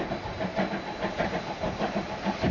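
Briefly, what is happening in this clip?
Victorian Railways A2 class 4-6-0 steam locomotive 986 hauling a passenger train, its steam exhaust beats and hiss growing steadily louder as it approaches.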